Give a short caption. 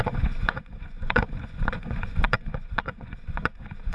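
Body-mounted GoPro HERO3 knocking and rubbing in its mount on a walking poodle's back.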